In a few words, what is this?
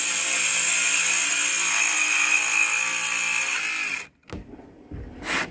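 circular saw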